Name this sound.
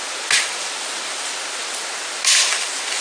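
wood striking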